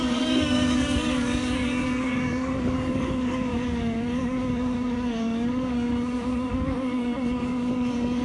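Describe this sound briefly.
Speedboat engine running steadily at high revs, one unbroken engine note.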